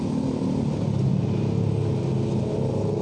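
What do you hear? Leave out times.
Busy city street traffic.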